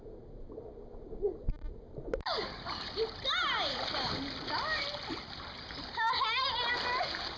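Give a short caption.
Children splashing water in a swimming pool.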